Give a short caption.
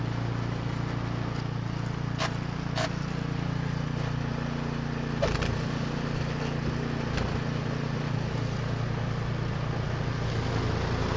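Gas engine of a Troy-Bilt Storm Tracker 2890 tracked snowblower running steadily as it blows snow.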